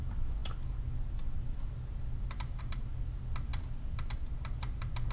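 Scattered light clicks of a computer mouse, a couple early and then a run of about a dozen irregular clicks in the second half, over a steady low hum.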